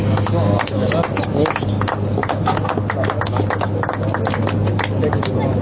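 Scattered clapping from a small golf gallery after a tee shot: many separate, irregular claps rather than a steady wash of applause.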